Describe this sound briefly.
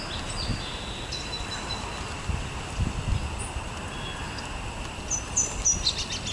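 Small songbirds chirping.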